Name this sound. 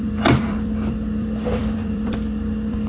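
room tone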